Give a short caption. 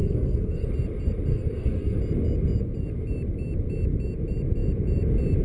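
Wind buffeting a paraglider pilot's camera microphone.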